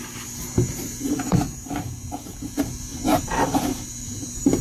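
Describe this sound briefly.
Light clicks and taps from hands handling laminated furniture panels.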